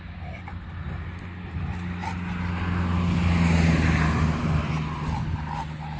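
A vehicle passing by: a broad rushing sound that swells to its loudest about three and a half seconds in, then fades.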